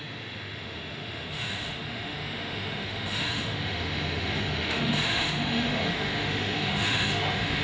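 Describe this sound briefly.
CO2 laser cutting machine running: a steady machine hiss and hum.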